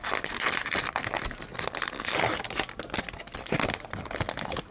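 Trading card packs and cards being handled by hand: a run of irregular crinkling and crackling of wrapper and card stock, loudest about a second in and again around two and a half seconds in.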